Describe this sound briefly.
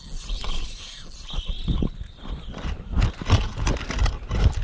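Line rasping on a hooked largemouth bass's teeth during the fight, heard as a quick ratchet-like clicking, with knocks of the tackle being handled. The angler reads the rasping as a sign that the line is wearing, so he cannot force the fish.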